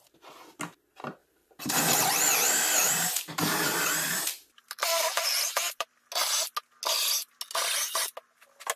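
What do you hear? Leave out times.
Pine boards being handled on a workbench: wood scraping and sliding over the bench top, with many short knocks and clicks of boards and tools being set down.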